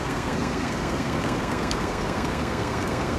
Borough of Colchester, UK - Thunderstorm Over Colchester
Thunderstorm recorded with Roland R44-e + USI Pro overnight(excerpt)